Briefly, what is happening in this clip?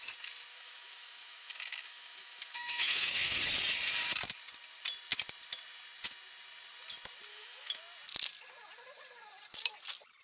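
Horizontal metal-cutting bandsaw cutting steel tubing: three loud hissing stretches that start and stop abruptly, over a steady high tone.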